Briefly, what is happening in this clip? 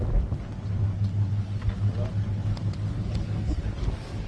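Several people talking in the background.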